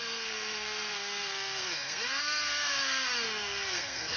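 Small nitro glow engine driving a handheld rotary tool at high revs while its cutoff wheel cuts into a wooden board. The engine's pitch sags twice under the load of the cut and picks back up each time.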